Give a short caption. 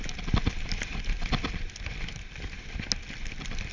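Mountain bike riding fast down a snowy trail: steady tyre noise and rattling over the rough, frozen surface.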